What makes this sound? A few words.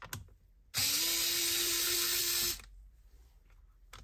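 electric screwdriver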